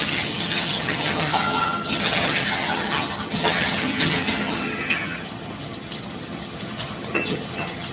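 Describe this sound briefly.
Egg sizzling in a frying pan over a gas burner, with a spatula scraping and knocking against the pan as the egg is broken up and stirred.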